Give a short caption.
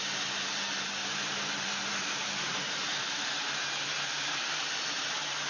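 Automatic glass bottle washing machine running: a loud, steady mechanical noise with a low hum underneath that fades out for a while and comes back.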